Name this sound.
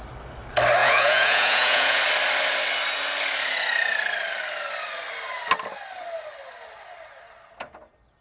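miter saw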